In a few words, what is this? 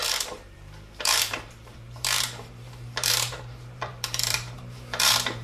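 ratchet wrench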